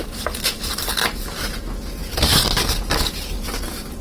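Stiff wallpaper being handled at a craft table: paper crinkling and rustling, with a few small clicks and a short rustle about halfway through.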